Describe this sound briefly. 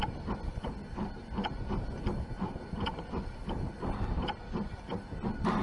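Hunslet-built steam locomotive Y542 running along the track, heard from its front buffer beam. A steady low rumble runs throughout, with frequent sharp clicks of the wheels over rail joints and points.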